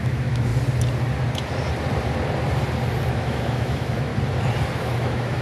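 Steady low machine hum with a noisy background, and two faint clicks a little over half a second in.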